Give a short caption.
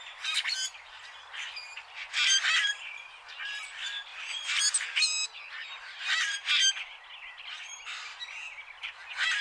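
Common grackles calling: a continuous chatter of overlapping calls.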